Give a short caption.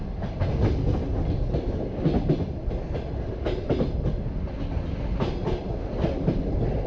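Passenger train car running at speed, its wheels clicking and clattering over the track over a steady rumble of rolling noise.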